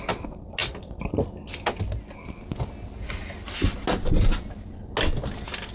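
Scattered plastic clicks and light knocks of hands handling a portable radio and plugging headphones into its headphone jack, with three sharper clicks standing out.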